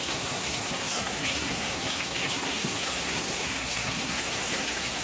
Soundscapes > Nature
Autumn downpour log-cabin Axelfors part 1
Autumn downpour on the wood terrace at log-cabin deep in the forest just outside Axelfors Sweden. Stream-flow. Close to motorway. On a windy day. Original field-recording.
Autumn, backwoods, downpour, field-recording, forest, log-cabin, nature, rain, rainstorm, rooftop, Scandinavia, Sweden, torrent, wilderness, windy, woodlands